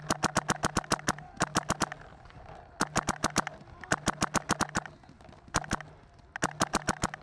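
Paintball marker firing in rapid strings, about eight shots a second, in six strings broken by short pauses, with a low hum under each string.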